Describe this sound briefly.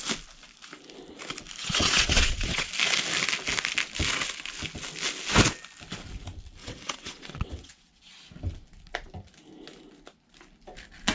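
Plastic wrapping and cardboard packaging crinkling and rustling as parts are pulled out of a shipping box, in bursts that come and go.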